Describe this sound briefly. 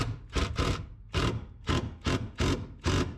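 Cordless 20V impact gun hammering a bolt tight in about nine short trigger bursts.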